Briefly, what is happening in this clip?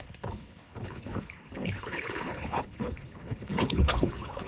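Kayak paddling: the paddle blade dipping and swishing through the water in irregular strokes.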